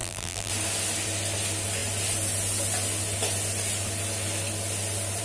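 Boiled, diced potatoes frying in oil in a stainless steel pot, sizzling steadily while a utensil stirs them, with a few light scrapes against the pot.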